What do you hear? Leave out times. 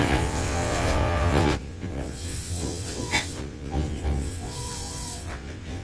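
Train running with a loud, low rumble.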